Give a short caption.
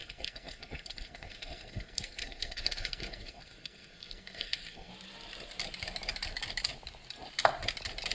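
Metal wire whisk beating pancake batter in a glass bowl: rapid, irregular clicking and tapping of the wires against the glass.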